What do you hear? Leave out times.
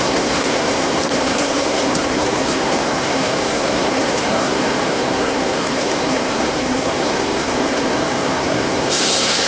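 Minapa vadas (urad dal fritters) deep-frying in hot oil in a kadai: a steady crackling sizzle.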